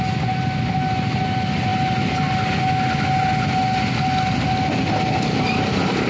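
KAI diesel-electric locomotive approaching a level crossing, a steady low rumble that grows slightly louder as it comes in. A thin, steady high tone runs beneath the rumble and fades out about five and a half seconds in.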